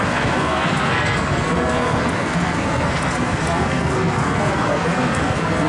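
Many runners' footfalls thudding on grass, mixed with the steady chatter of a crowd of spectators.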